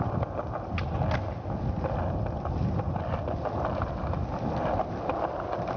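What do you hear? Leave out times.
Skateboard wheels rolling over rough pavement: a loud, steady rumble, with a few sharp clacks from the board.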